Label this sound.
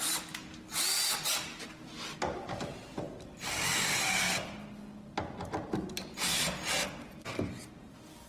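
cordless drill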